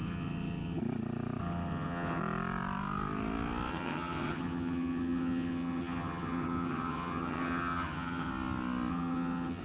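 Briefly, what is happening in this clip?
Kawasaki Ninja 400's parallel-twin engine revving up and down over and over as the bike rides a tight track, with a few abrupt steps in pitch at gear changes.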